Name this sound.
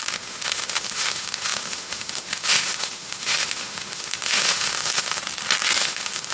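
campfire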